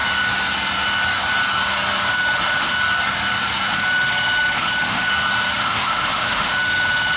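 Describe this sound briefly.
Steady whir of a motor-driven fan.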